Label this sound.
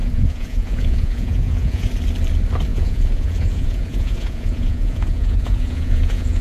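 wind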